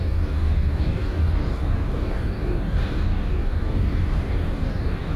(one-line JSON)
{"title": "港口路, Toucheng Township - next to the parking lot", "date": "2014-07-07 12:02:00", "description": "next to the parking lot, Cicadas sound, Birdsong, Very hot weather, Traffic Sound", "latitude": "24.88", "longitude": "121.84", "altitude": "5", "timezone": "Asia/Taipei"}